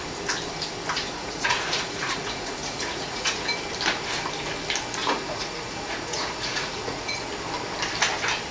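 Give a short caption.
Dog eating dry kibble from a ceramic bowl: irregular crunching and clicks of kibble and muzzle against the bowl, continuing throughout.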